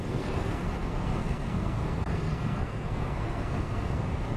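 Honda MSX125SF (Grom) 125 cc single-cylinder four-stroke engine running steadily while the bike is ridden, mixed with wind rushing over the microphone.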